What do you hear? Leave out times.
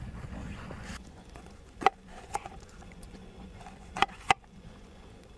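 A small wood fire crackling under a kettle.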